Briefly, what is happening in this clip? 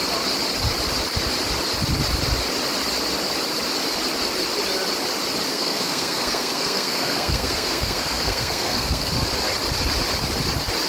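Steady wash of sea surf on a rocky shore.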